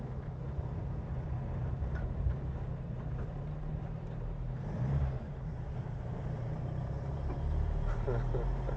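Old Opel Kadett car running as it is driven: a steady low engine hum with a brief change in pitch about five seconds in.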